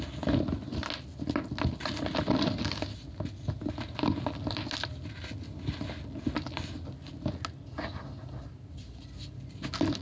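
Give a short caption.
Dry grey powdery blocks crumbled and crushed by hand over a plastic basin: irregular soft crunches and crackles as chunks break apart, with crumbs and powder falling into the tub.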